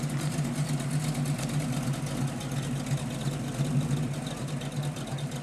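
1987 Chevrolet Monte Carlo SS's V8 engine running near idle with a steady, low exhaust note as the car rolls slowly by.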